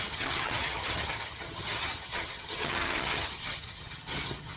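Clear plastic packaging rustling and crinkling as a padded kayak seat is pulled out of its wrapping, loudest about two and a half seconds in.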